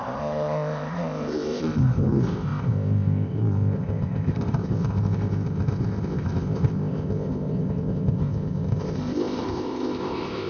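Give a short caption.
Old Chevrolet pickup pulling truck's engine held at high revs under full load as it drags a weight-transfer sled, pitch wavering slightly.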